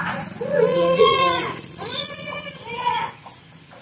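A baby goat bleating twice, two drawn-out wavering calls about a second long each.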